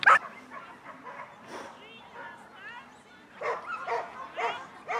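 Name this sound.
dog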